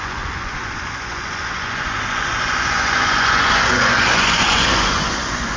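A motor vehicle passing close by on the road, its engine and tyre noise growing to a peak about four seconds in and then fading.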